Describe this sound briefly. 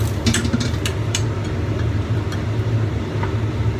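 Steady low rumble.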